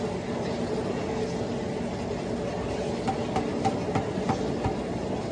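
Industrial jacketed cooking kettle with planetary stirring arms running steadily as it churns a large batch of garlic paste, with a few light clicks in the second half.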